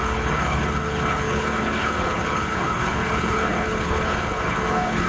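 Steady, loud machinery noise: an even whir with several constant hum tones running through it, with no change in pitch or level.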